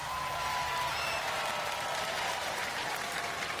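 Large studio audience applauding, a steady wash of clapping.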